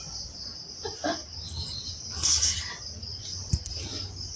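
Steady high insect chirring, with one short, loud burst of noise about two and a half seconds in.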